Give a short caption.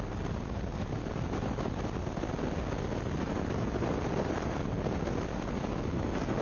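Freefall wind rushing over a camera microphone in skydiving freefall.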